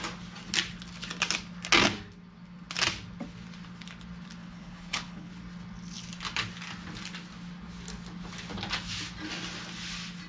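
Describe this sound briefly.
Hands working on galvanized sheet-metal duct and a booster-fan housing: irregular clicks, taps and knocks with short rustles, over a steady low hum.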